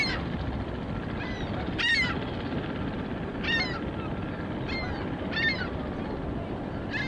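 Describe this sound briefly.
Geese honking.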